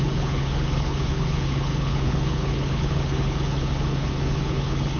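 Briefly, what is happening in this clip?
Helicopter in flight: loud, steady engine and rotor noise with a strong low hum that does not change.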